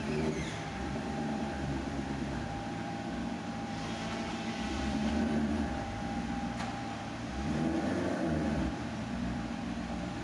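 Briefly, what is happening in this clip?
Maserati GranTurismo S's 4.7-litre V8 idling at a standstill, its note shifting now and then with small swells in loudness.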